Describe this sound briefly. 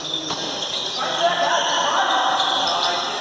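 Futsal ball being kicked and bouncing on a hard indoor court, with short knocks echoing in a large gymnasium, under near-continuous shouting voices of players and spectators.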